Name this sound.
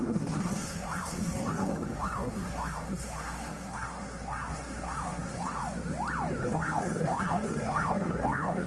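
siren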